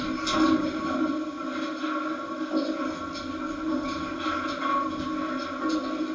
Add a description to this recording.
contact microphone recording. the tourists climbs to watchtower and then my friend tries to play some percussion...